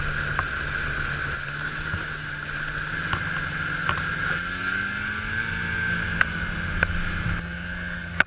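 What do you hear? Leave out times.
Ski-Doo snowmobile engine running steadily while the sled rides over snow.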